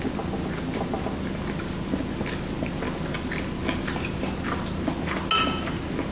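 A person chewing a mouthful of creamy pasta, with soft wet mouth clicks, and a single sharp clink about five seconds in as the metal fork hits the glass baking dish.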